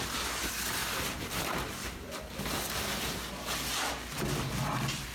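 Paper towel rustling and scrubbing as glue drips are wiped off a plywood workbench, with one sharp knock a little under one and a half seconds in.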